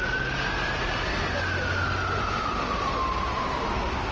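Fire truck siren on a slow wail: the pitch climbs for about a second, falls slowly over the next three seconds, and starts to rise again near the end, over steady traffic noise.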